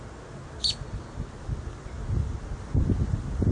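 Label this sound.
bird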